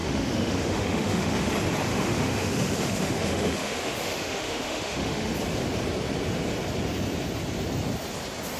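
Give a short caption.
Autorack freight cars rolling past: a steady, loud rumble and clatter of steel wheels on the rails.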